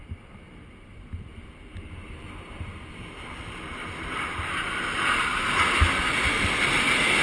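Jet aircraft passing low overhead in a military flypast, a large jet followed by three fighter jets in formation. The rushing jet noise swells from about three seconds in to a loud, steady peak near the end.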